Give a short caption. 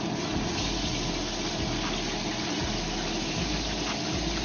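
Breaded chicken strips sizzling steadily in hot frying oil in a shallow pan, with scattered small pops over a low, steady drone.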